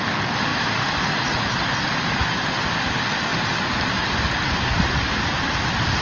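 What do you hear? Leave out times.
Steady rushing of a small mountain stream, with wind buffeting the microphone in low, uneven rumbles.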